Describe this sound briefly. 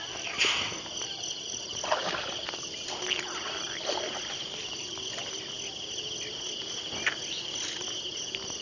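Fishing net being hauled by hand over the side of a wooden boat: faint scattered water drips, splashes and small knocks.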